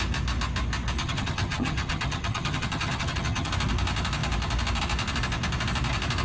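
Hand winch of a Sumner duct jack clicking rapidly and evenly as its crank is turned, winding the mast up to raise a heavy load.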